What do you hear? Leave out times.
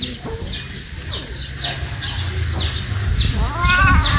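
Small birds chirping repeatedly in the background.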